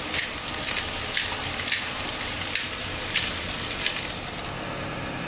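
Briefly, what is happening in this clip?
Broccoli and bell pepper pieces sizzling in a nonstick frying pan as they are stirred with a silicone spatula, with scattered light taps of the spatula on the pan.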